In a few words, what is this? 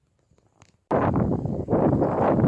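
wind noise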